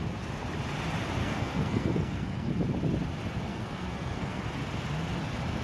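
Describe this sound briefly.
Jet ski engine running, its pitch rising and falling as it throttles and turns, with wind buffeting the microphone and waves washing.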